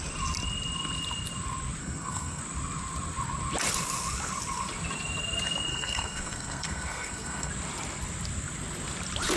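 Two sharp swishes of a light spinning rod being cast, one about three and a half seconds in and another near the end, over a steady high insect drone and a short whistled call repeating every five seconds or so.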